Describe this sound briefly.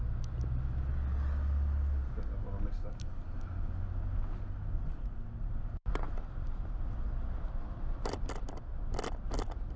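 A London double-decker bus in motion, heard from its upper deck: a steady low engine rumble with road noise and body rattles.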